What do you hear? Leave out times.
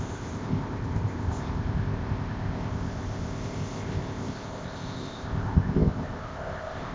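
Locomotive-hauled Chiltern Railways Mk3 coaches running past along the platform, a steady rumble of wheels on rail.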